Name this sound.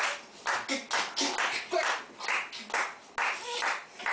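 clapping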